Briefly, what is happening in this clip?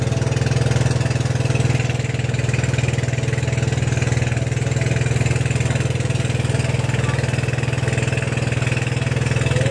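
Outrigger boat's engine running steadily while the boat is underway, heard from on board as an even, unbroken drone.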